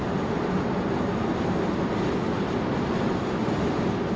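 Steady road and tyre noise inside the cabin of a Tesla Model Y Performance, an electric SUV, cruising on the freeway: an even low rumble.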